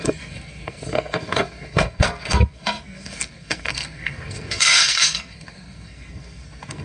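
A boxed candy bar being handled in a thin metal tray: a run of sharp clicks and knocks of the box against the tray, then a short scraping burst about five seconds in.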